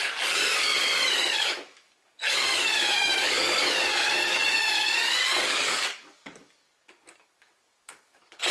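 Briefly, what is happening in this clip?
Power drill with a 5/16-inch bit drilling out stripped screw holes in the edge of a wooden door, ready for dowels.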